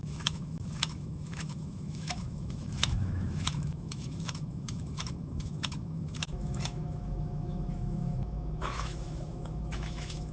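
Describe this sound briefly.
Kitchen scissors snipping through a rolled thin egg omelette sheet.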